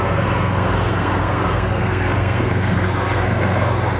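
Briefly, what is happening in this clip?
Car ferry's diesel engines and propellers droning steadily with a low hum.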